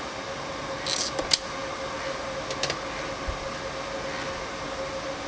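Small handling noises on a desk: a short scrape and a sharp click about one and a half seconds in, then a fainter click near three seconds, as a small display case is set down and a cardboard mailer box is handled. A steady hum lies under it all.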